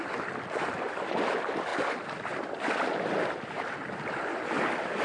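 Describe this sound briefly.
Bow wave of a sailing ketch rushing and splashing along the hull in uneven surges, with wind buffeting the microphone.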